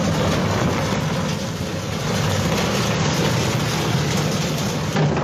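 A large ship's steel hull and the anchor in its hawse pocket grinding and scraping along a concrete quay edge: a loud, continuous, rough scraping rumble from the hull striking the quay.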